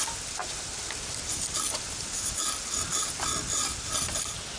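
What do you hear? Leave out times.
Needlefish being scaled by drawing them along the edge of an aruvamanai, a fixed curved blade on a wooden base.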